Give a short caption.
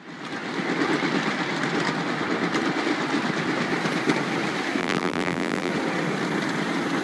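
Ride-on miniature steam train running along its track: a steady rattle and rumble of the passenger cars' wheels, with the locomotive's steam hissing.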